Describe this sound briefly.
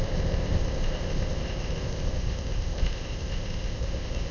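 Steady low rumble of wind on a helmet-mounted action camera's microphone during a downhill ski run at around 25 to 30 km/h.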